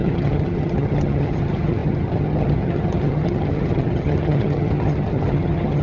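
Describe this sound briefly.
Boeing 777-300 cabin noise on take-off: the jet engines at take-off thrust heard from inside the cabin during the take-off roll and initial climb.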